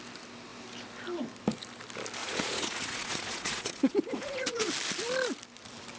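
Plastic bubble wrap crinkling and rustling as it is handled and pushed about inside a cardboard box, running for several seconds before stopping about a second before the end. Near the end a few short vocal sounds rise and fall in pitch over the crinkling.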